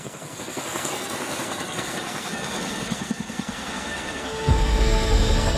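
Boeing CH-47 Chinook tandem-rotor helicopter: the rotor blades beat over a steady whine, growing louder. About three-quarters of the way through the sound jumps suddenly louder and deeper.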